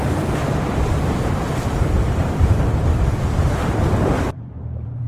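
Wind buffeting the microphone over rushing, choppy seawater, with a low steady hum beneath. About four and a half seconds in it cuts off suddenly, leaving only a quieter low hum.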